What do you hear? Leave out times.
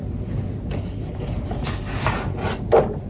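Pages of a hardcover picture book turned by hand.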